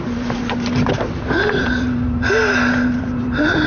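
A person's short gasping breaths, three in all, about a second apart, over a steady low held tone.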